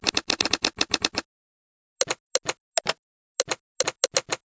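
Smartphone on-screen keyboard key-press clicks: a fast run of about ten clicks as the old device name is deleted, then slower, uneven taps as a new name is typed.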